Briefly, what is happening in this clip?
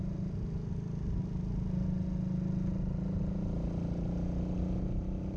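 1978 Honda CG 125's single-cylinder four-stroke engine running under way.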